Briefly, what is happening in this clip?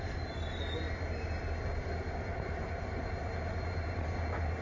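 Indian Railways passenger coach running, heard from inside the coach as the train rolls through a station: a steady low rumble of the carriage.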